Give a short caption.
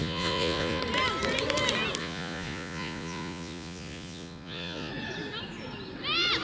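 Shouting from players and spectators during live soccer play.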